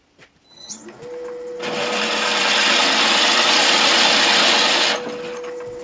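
Oneway wood lathe's motor spinning up about half a second in and running with a steady whine. From about one and a half seconds in, a 40 mm drill bit in the tailstock chuck is fed into the spinning wood, a loud hissing cut for about three seconds, after which the lathe runs on alone.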